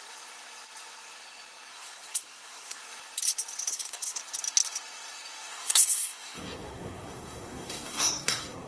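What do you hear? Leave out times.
A vacuum cleaner's electric motor being pulled apart by hand: scattered clicks, clinks and short scrapes of its metal parts.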